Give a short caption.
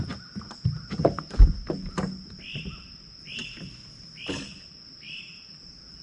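Knocks and taps on a fiberglass bass boat deck as a small bass is played and landed.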